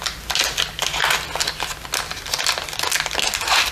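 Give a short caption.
Small blue plastic pouch being pulled open by hand.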